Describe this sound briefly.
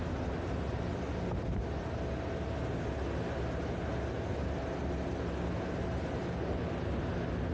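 Steady machinery drone of a floating crane's shiploader conveyor loading coal into a bulk carrier.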